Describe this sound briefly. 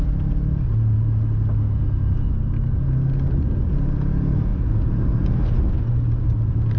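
Subaru Impreza GC8 GT's turbocharged flat-four engine heard from inside the cabin under hard driving, its revs climbing and dropping back again and again through gear changes.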